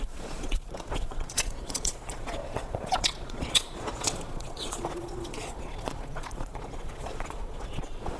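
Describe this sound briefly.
Close-miked eating: biting into a large soft stuffed bun and chewing it, with many small wet mouth clicks and smacks.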